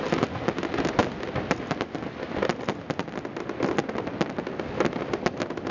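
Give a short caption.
Aerial fireworks display: shells bursting in a dense, unbroken run of sharp bangs and crackle.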